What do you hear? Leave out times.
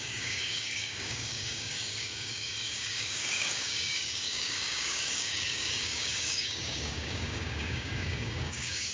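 Double-stack container train's well cars rolling past: a steady rumble of wheels on rail with high-pitched wheel squeal over it.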